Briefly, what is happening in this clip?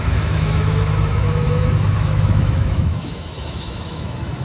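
Idling fire apparatus engines: a steady low rumble, with indistinct voices.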